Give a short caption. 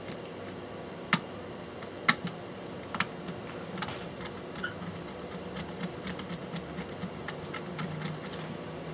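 A pointed metal pick scraping and clicking against a circuit board, scratching away the coating around a lifted solder pad to bare the copper. Small ticks run throughout.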